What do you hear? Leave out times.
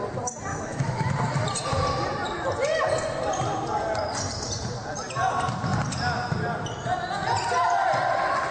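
Basketball bouncing on a hardwood gym floor during a game, with players' voices calling out, echoing in a large sports hall.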